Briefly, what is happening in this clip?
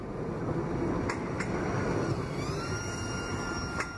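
Norfolk Southern freight train of autorack cars rolling past close by, with a steady clatter and rumble of wheels on rail.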